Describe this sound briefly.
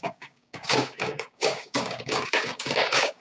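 Hockey card pack wrappers being torn open and crinkled by hand, in a string of short crackling rips.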